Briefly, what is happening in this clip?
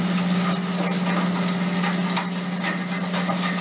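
Hammer mill running with a steady hum and a continuous dense rattle as scrap circuit boards fed into it are crushed, the wet shaker table working alongside.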